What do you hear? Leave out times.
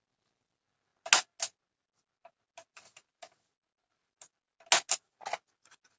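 Scattered sharp plastic clicks and clattering knocks as an old stereo cassette player's deck is handled: a cassette put into the tape well, the piano-key buttons touched and the plastic front panel fitted, with silent gaps between the clicks.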